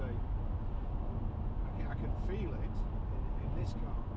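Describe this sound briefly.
Steady low road and engine noise inside the cabin of a BMW 730d diesel saloon cruising at motorway speed.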